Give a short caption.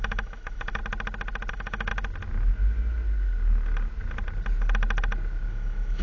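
Car-interior noise in slow city traffic on a wet road.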